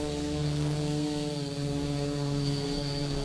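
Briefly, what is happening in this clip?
The tricopter's three Emax XA2212 980 kV brushless motors and propellers drone steadily, recorded by the onboard camera's microphone.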